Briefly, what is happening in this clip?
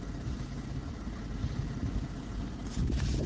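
A vehicle engine idling with a steady low hum.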